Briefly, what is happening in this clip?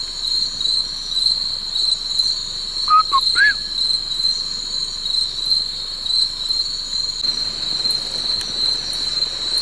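Night chorus of crickets and other insects: a steady, shrill, pulsing trill at two high pitches.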